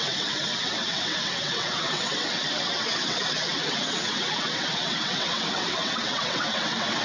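A steady high-pitched hiss of background noise, with a couple of faint ticks about three seconds in; no monkey calls are heard.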